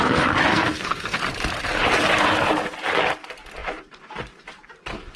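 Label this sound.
bike tyres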